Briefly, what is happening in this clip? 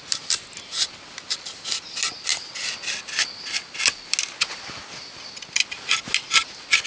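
A hand tool scraping and shaving wood in quick, irregular strokes.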